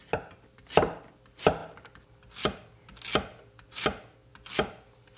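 Large chef's knife slicing Golden Delight yellow zucchini into rounds on an end-grain wooden cutting board. Each cut ends in a sharp knock of the blade on the wood, in an even rhythm of about three strokes every two seconds, some nine in all.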